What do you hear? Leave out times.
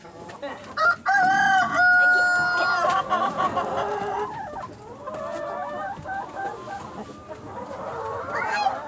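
Chickens clucking.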